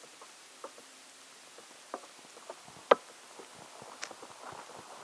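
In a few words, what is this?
clicks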